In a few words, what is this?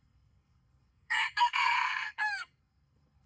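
rooster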